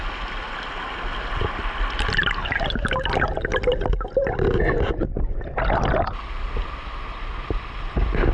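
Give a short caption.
Creek water flowing and gurgling, under a steady low rumble and scattered short knocks.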